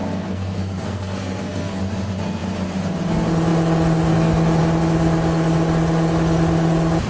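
Motorboat engine running under way, a steady hum. About two and a half seconds in, the engine note jumps higher and louder and holds there, then drops back near the end.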